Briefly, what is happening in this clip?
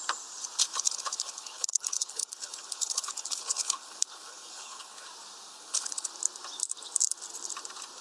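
Finches pecking among and cracking sunflower seeds on a feeder tray: a busy, irregular run of sharp clicks and rattling of seed husks.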